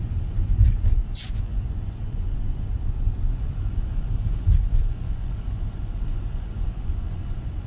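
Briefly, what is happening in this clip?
Car cabin noise while driving: a steady low engine and tyre rumble.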